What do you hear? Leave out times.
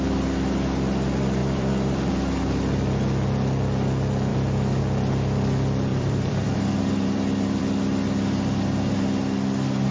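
The two Pratt & Whitney R-1830 Twin Wasp radial engines of a Catalina PBY-5A flying boat droning steadily in flight, heard from inside the flight deck.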